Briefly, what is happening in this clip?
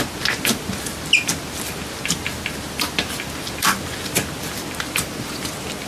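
Clear slime with glitter and sequins being mixed and squeezed by hand, giving off irregular sticky clicks and small pops, a few of them louder.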